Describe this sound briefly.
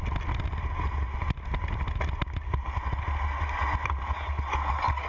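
Constant rumble and clatter of a mountain bike rolling fast over rough dirt singletrack, picked up through a handlebar-mounted camera, with a steady deep rumble and many small knocks and rattles throughout.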